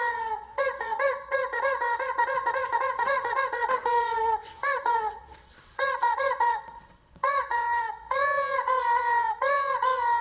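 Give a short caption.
Yellow rubber screaming chicken toy squeezed over and over, letting out loud honking squawks. A few long drawn-out squawks come first.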